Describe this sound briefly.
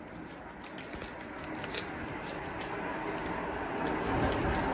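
Several guinea pigs munching lettuce leaves.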